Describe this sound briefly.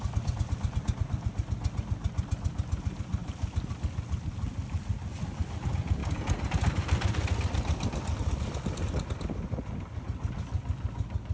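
Engine of a wooden motorboat running under way, a steady rapid thumping beat.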